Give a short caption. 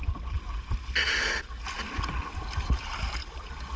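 Kayak paddles dipping and splashing in lake water.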